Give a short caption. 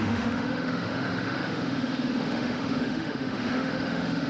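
Off-road buggy (side-by-side) engine idling steadily, freshly started with a turn of the key.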